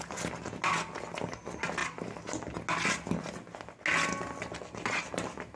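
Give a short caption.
A metal spatula stirring thick, boiling jackfruit halwa in a large uruli: sticky squelches and scrapes.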